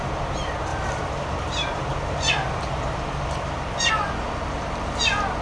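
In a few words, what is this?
animal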